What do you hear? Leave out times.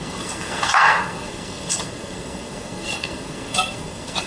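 Knife halving lemons on a cutting board: a handful of short knocks and clicks.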